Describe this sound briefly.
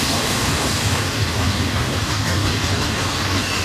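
Intermodal freight train cars rolling past on steel wheels, a steady rumble with rapid clicking over the rail joints.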